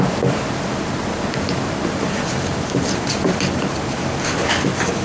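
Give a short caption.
Wooden knitting needles clicking softly together and yarn rubbing as stitches are worked one after another across a row, in small irregular ticks.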